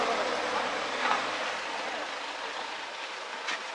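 Water spraying from a garden hose onto dry soil beds: a steady hiss.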